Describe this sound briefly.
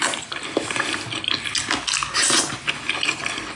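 A person chewing mouthfuls of rice and fish eaten by hand, with irregular wet lip smacks and clicks.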